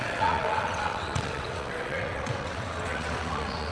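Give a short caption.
Basketball gym ambience in a large echoing hall: basketballs bouncing on a hardwood floor, a few short high sneaker squeaks, and indistinct voices of players and onlookers.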